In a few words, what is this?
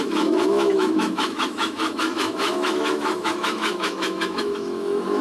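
rasping tool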